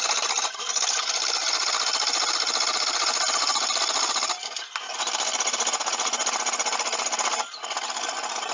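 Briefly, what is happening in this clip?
Hand piercing saw cutting brass, its fine blade rasping in fast, continuous strokes. The rasp is broken by several brief pauses.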